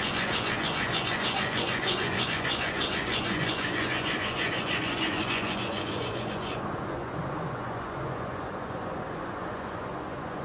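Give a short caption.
A hand-forged nata (Japanese brush knife) being sharpened on a whetstone: rhythmic scraping strokes of the steel across the stone.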